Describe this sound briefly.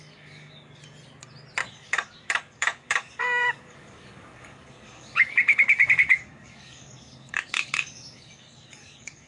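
Female Javan myna (jalak kebo) calling in rapid runs of short repeated notes.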